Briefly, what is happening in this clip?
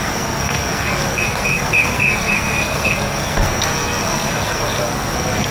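Night insects singing: a steady high-pitched drone throughout, with two louder, lower trills, one pulsing in short beats and a shorter one later.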